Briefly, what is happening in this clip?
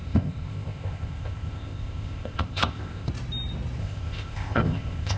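Gas pump nozzle being handled: several separate clunks and knocks as the nozzle is lifted from the pump and set to the car's filler, over a steady low hum.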